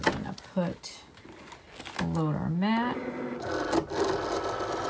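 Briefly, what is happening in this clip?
Rustling and crinkling of a gold foil vinyl sheet being handled and smoothed onto a plastic cutting mat, with scattered clicks and taps.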